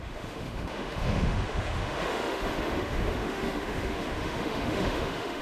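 Sea swell surging and washing over rocks along a rocky shoreline, with foam churning. Wind buffets the microphone with low rumbles.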